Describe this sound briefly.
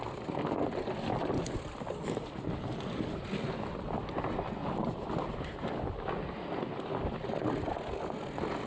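Mountain bike ridden over a dirt and stone trail: tyre noise and the rattle of the bike over bumps.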